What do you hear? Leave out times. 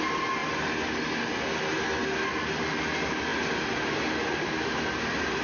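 Covered hopper cars of a freight train rolling past: a steady, loud rumble and rattle of steel wheels on the rails.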